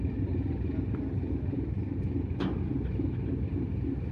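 Steady low rumble of a passenger ferry's engines heard aboard ship, with one sharp knock a little past halfway.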